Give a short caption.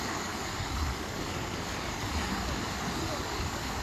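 Small lake waves breaking and washing up a sandy beach.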